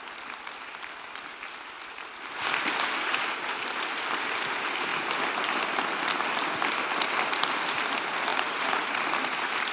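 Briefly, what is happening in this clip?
Audience applauding.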